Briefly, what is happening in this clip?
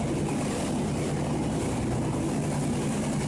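Continental piston aircraft engine running steadily on a test stand, a loud, even drone with no change in speed.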